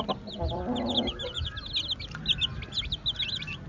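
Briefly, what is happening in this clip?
A flock of young chicks peeping without pause in short, high chirps.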